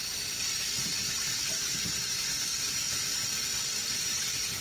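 Kitchen tap running steadily into a stainless steel sink, the stream splashing over blanched pig trotters in a plastic colander as they are rinsed clean.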